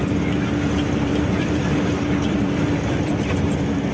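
A truck's engine and road noise heard from inside the cab while it drives, with a steady droning hum under an even rumble.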